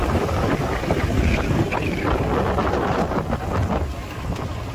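Motorcycle engine running while riding a dirt trail, with heavy wind buffeting the microphone.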